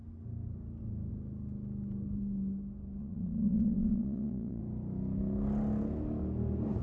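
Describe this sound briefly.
Straight-piped 2021 Dodge Durango R/T's 5.7-litre HEMI V8, heard from inside the cabin.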